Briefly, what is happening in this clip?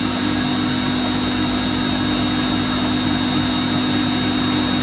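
Electric motor of a homemade magnetic water heater, spinning neodymium magnets around a copper pipe, running steadily.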